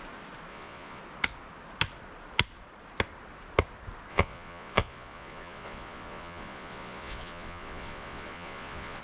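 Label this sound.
hand tool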